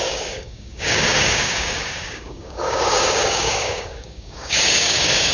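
Deep, audible breaths taken in and out through an open mouth, each breath shaped like a whispered "ha" in both directions: diaphragm breathing as practised by wind players. Four long breaths of a second or more each, with short pauses between; the last, near the end, is the loudest.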